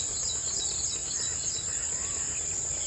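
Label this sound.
insects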